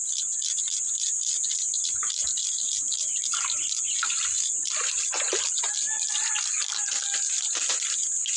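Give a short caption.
Rural outdoor ambience.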